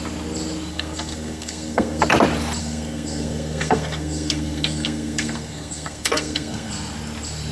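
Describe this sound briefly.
Scattered metallic clinks and clanks of a wrench working on the base of a Briggs & Stratton engine lying on its side, over a steady low hum.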